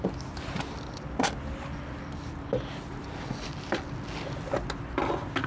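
Clip-lid plastic food tub being opened: a few sharp plastic clicks a second or so apart as its latches are unsnapped, then a quick cluster of knocks and rattles near the end as the lid comes off the tub of dry cat food.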